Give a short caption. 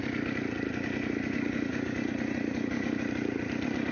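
Stihl FS 550 two-stroke brushcutter with a nylon-line trimmer head running at high revs while cutting grass and brush, its engine pitch wavering up and down under the changing load.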